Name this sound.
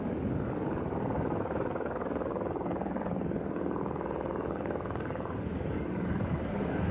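helicopter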